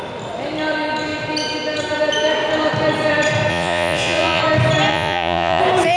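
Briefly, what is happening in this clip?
Handball play in a large hall: the ball bouncing on the wooden floor under sustained overlapping shouts and calls.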